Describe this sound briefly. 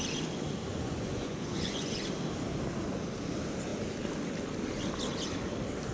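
Steady rushing of wind on the microphone and sea surf washing against the rocks, with a few short high hisses.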